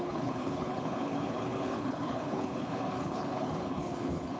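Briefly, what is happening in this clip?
2011 Peterbilt 320 garbage truck with a Wayne Curbtender body, standing still and running loudly at raised engine speed.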